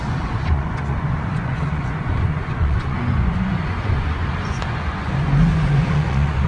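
Low, steady rumble of a vehicle's engine and road noise, heard from inside the cabin while driving.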